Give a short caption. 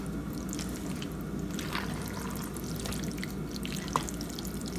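Spaghetti and thick meat sauce being stirred and folded with a wooden spoon in a skillet.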